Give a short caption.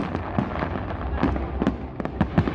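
Aerial fireworks display: a continuous barrage of shell bursts.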